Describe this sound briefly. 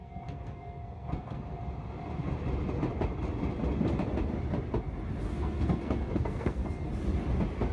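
Japanese level-crossing warning bell ringing in a steady pulsing clang.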